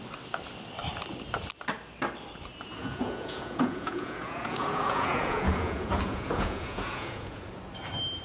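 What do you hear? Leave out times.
Sliding stainless-steel doors of a 1976 Otis Series 5 hydraulic elevator opening and closing, with a steady hum and rustle of door equipment and several sharp clicks and knocks.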